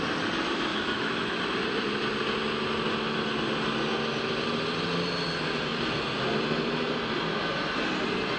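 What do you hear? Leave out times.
Radio-controlled MAN three-axle model tipper truck running with a steady whine that wavers in pitch, as its hydraulics raise the loaded tipper body.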